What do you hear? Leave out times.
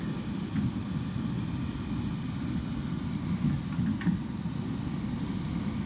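Low, gusting rumble of wind buffeting the microphone, over the even rush of river water streaming white around a wooden obstacle in the current.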